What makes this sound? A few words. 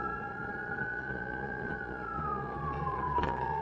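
siren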